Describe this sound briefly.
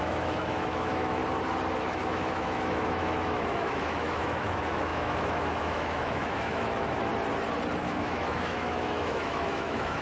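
Paramotor engine and propeller running steadily in flight, the engine's pitch drifting slightly up and down as its speed changes.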